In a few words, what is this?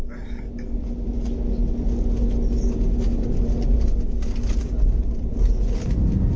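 airplane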